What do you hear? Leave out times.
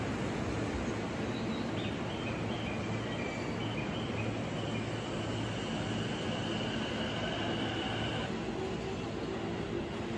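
Electric trains at a station platform: the Hitachi GTO-VVVF sound of the departing Tobu Spacia limited express fades out in the first moment.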